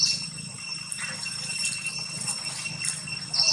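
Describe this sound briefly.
Steady high-pitched insect drone.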